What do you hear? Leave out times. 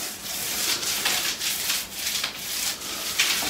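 Paste roller rolling wallpaper paste onto a wall: a faint swishing in repeated strokes.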